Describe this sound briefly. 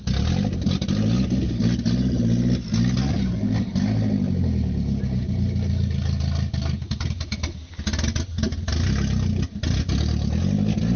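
Turbocharged VW Gol G4 1.6 engine running, its speed rising and falling repeatedly. The engine is on its first tune after a new fuel line and SPA .48 turbo kit were fitted.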